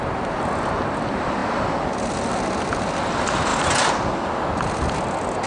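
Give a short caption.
Boeing 767 airliner taxiing at low power.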